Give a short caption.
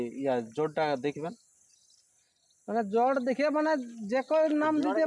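A man talking.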